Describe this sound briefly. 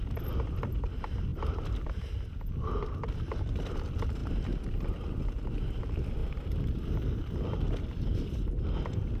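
Mountain bike riding down a downhill trail: a steady rush of wind and tyre noise over the microphone, with frequent rattles and knocks from the bike as it runs over rough ground.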